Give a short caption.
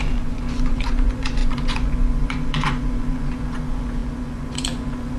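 Light, irregular clicks of a computer mouse and keyboard, about a dozen scattered taps, over a faint steady low hum.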